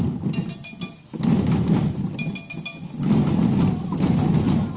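Many children drumming together with sticks on overturned plastic buckets: a dense clatter in bursts with short breaks about a second and three seconds in. Bright metallic ringing hits join in briefly, before each break.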